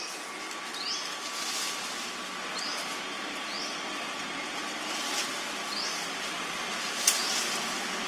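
Steady outdoor hiss with a bird repeating a short, high rising chirp about once a second, and a single sharp click about seven seconds in.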